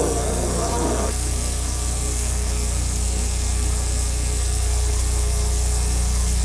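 Steady low electrical hum with hiss, the background noise of an old film soundtrack. A busier, muffled sound underneath stops abruptly about a second in.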